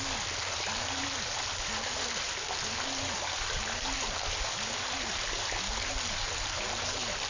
Rd To Fontana Amoroza, Neo Chorio, Cyprus - Aphrodites Bath
What better way to relax after the walk around Aphrodite's Trail with extraordinary views, giant and 500 year old trees and the panorama from Mutti tis Sotiras? A short, immersive (not literally, sadly) moment of listening to the polyphony of watery sounds in the natural fissure and cave that is the bath place of Aphrodite. An extraordinary complex sound scene with drips and flows, close by and resonating along with a distant but very definite conversation between two birds (pigeons?) maybe the souls of Aphrodite and Adonis? I used a pair of Roland binaural mics on either side of the branch of a tree that looked directly into the bathing place to an Olympus (how appropriate) LS5